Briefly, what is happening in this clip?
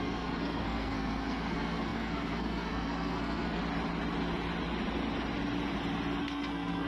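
Caterpillar E120B excavator's diesel engine running steadily under load while it digs and swings rock.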